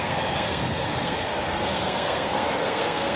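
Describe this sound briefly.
A freight train of tank wagons rolling past at close range: a steady, loud rumble of steel wheels on the rails, with wheel clatter and thin, high ringing tones from the wheels.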